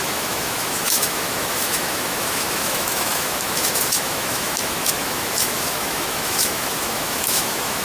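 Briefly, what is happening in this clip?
Small birds drinking and bathing at a shallow water bowl.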